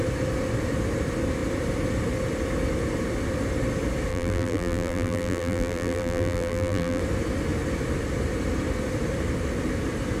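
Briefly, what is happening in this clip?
Osaka Metro 22 series subway train running, heard from inside the car.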